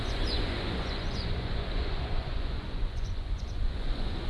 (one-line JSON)
{"title": "馬祖港, Nangan Township - In the beach", "date": "2014-10-15 08:24:00", "description": "Sound of the waves, In the beach", "latitude": "26.16", "longitude": "119.92", "altitude": "10", "timezone": "Asia/Taipei"}